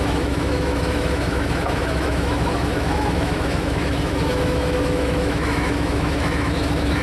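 A steady engine drone with a constant low hum under the general noise of a busy outdoor place; faint voices rise briefly near the end.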